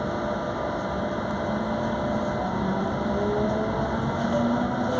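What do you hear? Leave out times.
Electric commuter train.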